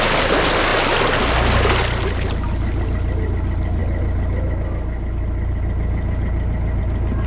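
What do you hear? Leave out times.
A narrowboat's diesel engine running steadily at cruising speed, a low even thrum.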